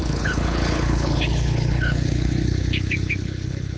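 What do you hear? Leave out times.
A motor vehicle passing.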